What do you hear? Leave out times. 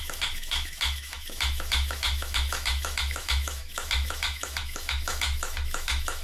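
Bicycle pump being worked fast with rapid, regular clicking strokes, inflating a bicycle tyre that is already getting firm.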